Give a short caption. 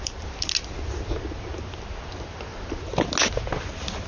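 Wool clothing being handled and put on: faint rustling with a handful of small, sharp clicks.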